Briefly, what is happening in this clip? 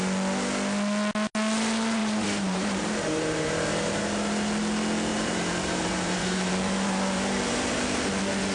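BMW 318 (E21) four-cylinder engine heard from inside the cabin at speed on track, its pitch climbing under acceleration and dropping at each gear change or lift, over constant road and wind noise.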